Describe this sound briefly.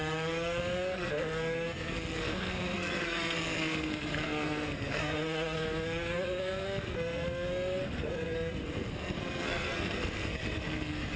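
Tony Kart CR80 six-speed shifter kart's two-stroke engine at racing speed, its pitch climbing through the gears with a sudden drop at each upshift, falling away as it slows for corners and climbing again as it accelerates out.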